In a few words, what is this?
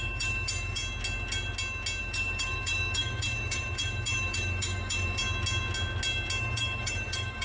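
crossing bell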